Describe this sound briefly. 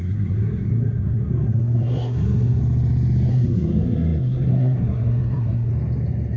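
Loud engines of modified street cars on a cruise, idling and revving through their exhausts.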